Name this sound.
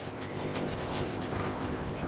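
thrill ride train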